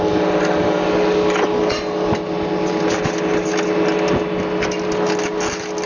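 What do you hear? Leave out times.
Truck engine running at a steady speed, a drone of several fixed tones, with rapid clicking and rattling over it.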